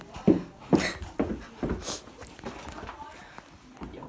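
A phone being grabbed and shaken, handling noise on its microphone: a sharp click at the start, then a run of short knocks and rubbing that dies down near the end, with snatches of voice.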